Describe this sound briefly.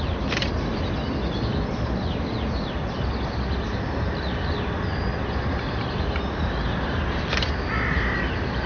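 A crow cawing.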